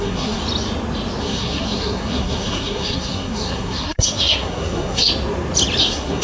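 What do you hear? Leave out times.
Small birds chirping over steady outdoor background noise.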